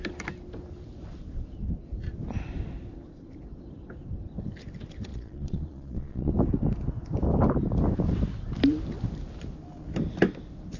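Wind noise on the microphone with scattered light clicks and knocks as a small fish is unhooked with pliers in a plastic kayak; the rumble swells louder for a couple of seconds past the middle.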